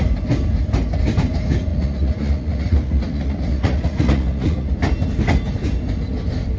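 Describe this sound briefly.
Thameslink Class 700 electric trains running through station pointwork: a steady low rumble with the wheels clacking over rail joints and points.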